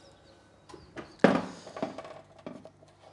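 Metal baking tray set down on a wood-and-steel trivet: a few light knocks, then one sharp clattering knock about a second in, over a faint steady hum.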